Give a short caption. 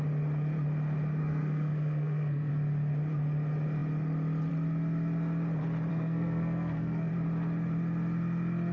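Motorcycle engine running at fairly steady revs while riding, a constant drone whose pitch drifts gently up and down, with wind rushing over the camera's microphone.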